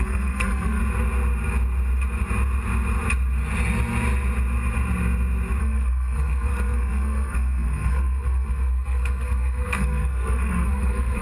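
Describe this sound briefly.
Dirt-track hobby race truck's engine running on track, heard from inside the cab as a loud, steady low rumble.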